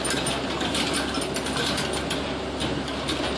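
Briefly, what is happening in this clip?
Swamp buggy engine running steadily as the open vehicle drives over a bumpy sand trail, with many short rattles and knocks from the vehicle throughout.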